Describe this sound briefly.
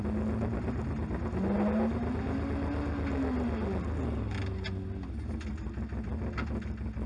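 Demolition derby car's engine heard from inside the stripped cabin, running and revving up and down again and again. Several sharp bangs of impacts come through.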